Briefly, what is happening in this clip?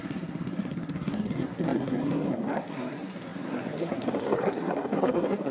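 ATV engines idling and revving across the bog pit, the pitch rising and falling.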